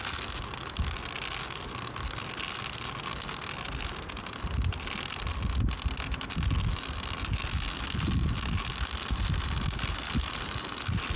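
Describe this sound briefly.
Steady hiss of rain on a wet street.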